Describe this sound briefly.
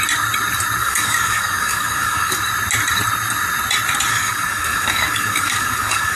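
A fork clicking and scraping against the inside of a ceramic bowl while beaten egg is scraped out into a frying pan: irregular sharp clicks, sometimes several in quick succession, over a steady background hiss.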